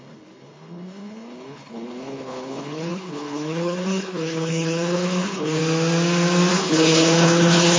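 Dirt bike accelerating hard through the gears, the engine's pitch climbing then dropping back at each of several quick upshifts, growing steadily louder as the bike approaches.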